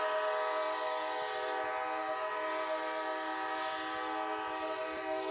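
Hockey goal horn: one loud, long air-horn blast, a chord of several tones that starts abruptly and holds steady.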